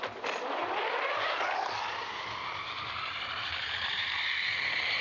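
Ski jumper's skis running down the frozen in-run tracks: a knock as she leaves the start bench, then a rushing hiss that rises in pitch over the first two seconds as she gains speed and then holds steady.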